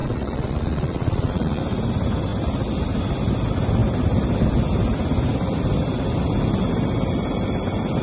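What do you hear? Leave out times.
Helicopter rotor and engine running, a steady noise that holds at one level.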